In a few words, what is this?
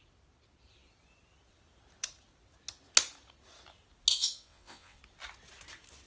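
harness buckle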